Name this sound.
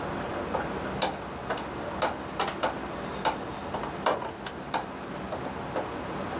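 screwdriver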